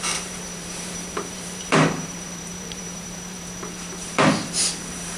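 Two sharp knocks about two and a half seconds apart, with a few fainter taps, as a gilder's knife and leather gilder's cushion are handled on a wooden table.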